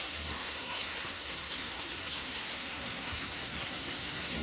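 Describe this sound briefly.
Heavy rain pouring down and splashing on a flooded street, a steady hiss.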